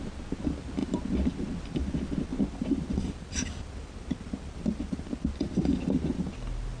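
Perforated metal Meccano plates and parts clicking and clattering as they are handled and lifted off the model truck, with a few sharper clicks about four and a half to five and a half seconds in.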